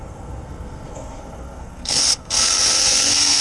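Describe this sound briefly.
A handheld power tool run at the air compressor's hose fittings.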